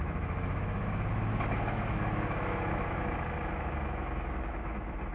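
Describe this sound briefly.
An old excavator's diesel engine running rough, its pitch wavering.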